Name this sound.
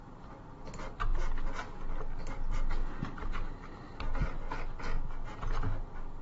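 computer mouse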